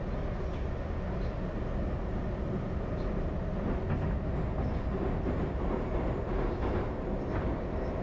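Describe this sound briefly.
Moscow Metro train running at speed through the tunnel, heard from inside the car: a steady, loud rumble of wheels and running gear with occasional faint clicks from the rails.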